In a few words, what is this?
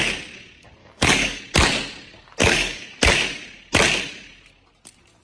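pistol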